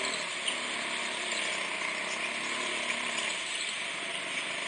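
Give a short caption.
Go-kart's small petrol engine heard onboard while lapping.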